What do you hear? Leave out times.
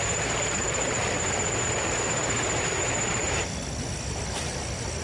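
River water flowing over a stony bed.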